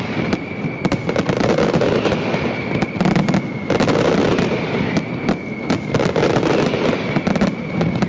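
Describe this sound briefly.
Pirotecnia Caballer castillo aerial fireworks display.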